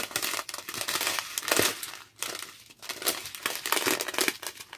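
Small zip-lock plastic bags of diamond painting drills crinkling irregularly as they are handled and turned over.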